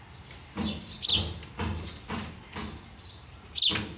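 Sparrow chirping in a run of short calls about every half second, two of them loud and falling in pitch, about a second in and near the end.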